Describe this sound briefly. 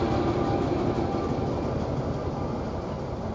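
British Rail Class 08 diesel shunter running away down the line. Its engine and wheel noise fade steadily as it recedes.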